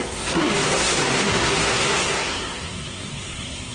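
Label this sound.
hopper wagon door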